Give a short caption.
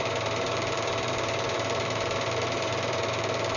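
Home-movie film projector running: a steady mechanical whir with a fast, even clatter and a constant hum.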